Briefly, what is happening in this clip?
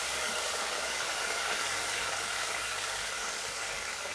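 Rampe (pandan) and curry leaves sizzling in hot coconut oil in a clay pot, a steady hiss with a few small pops.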